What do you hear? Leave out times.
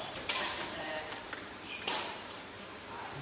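Badminton rally.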